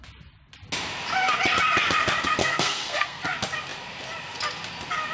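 Heavy punching bag being kicked: a quick run of sharp smacks over a busy, noisy background, with high-pitched calls mixed in. It starts suddenly after about a second and a half of near quiet.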